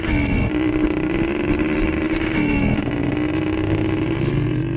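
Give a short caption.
ATV (quad bike) engine running as it is ridden along a dirt trail, its pitch rising and falling with the throttle.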